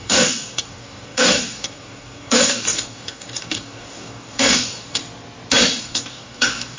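Hammer blows on a red-hot steel horseshoe on an anvil, each ringing briefly: heavy strikes about one a second with a pause in the middle, then a quicker run of lighter strikes near the end, as the hind draft shoe is forged to shape.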